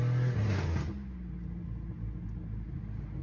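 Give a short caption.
Pontiac Grand Prix GT's V6 accelerating hard, heard from inside the cabin, its pitch climbing steadily.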